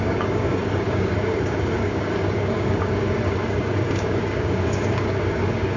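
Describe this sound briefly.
Wooden spatula scraping raw chicken gizzards and livers from a ceramic bowl into a wok.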